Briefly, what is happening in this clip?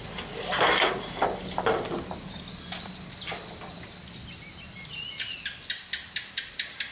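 Steady high-pitched insect chorus with scattered small bird chirps.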